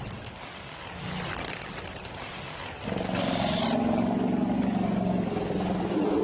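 Deep growling and rumbling from large wild animals, lions or elephants, quieter at first with a few faint clicks, then louder from about three seconds in.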